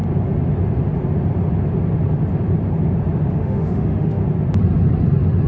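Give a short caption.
Steady low rumble of airliner cabin noise on an Airbus A350-900, from engine and airflow noise.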